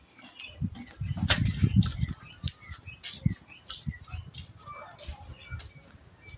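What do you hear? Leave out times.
Palm kernels roasting dry in a metal pot over a wood fire: faint, scattered crackles and pops as the kernels begin to give up their oil.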